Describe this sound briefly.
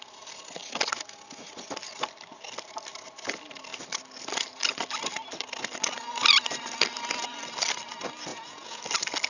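Cardboard being folded, creased and handled on a wooden workbench: a run of short, irregular scrapes, rubs and taps throughout.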